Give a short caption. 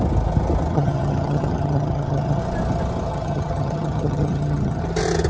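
Car engine idling steadily.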